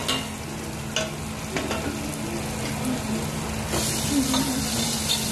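A spoon stirring and scraping onion-tomato masala in a metal pot, with sharp clinks against the metal, over a steady sizzle of frying that grows louder about two-thirds of the way in.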